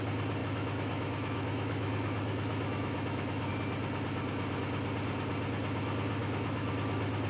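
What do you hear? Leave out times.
Old backhoe engine running steadily at one constant speed, with no revving.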